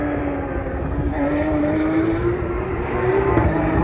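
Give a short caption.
Porsche Carrera Cup race cars' flat-six engines running hard as the cars pass one after another, the engine note falling and rising with a few sudden shifts in pitch.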